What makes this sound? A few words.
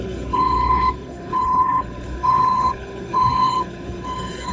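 skid steer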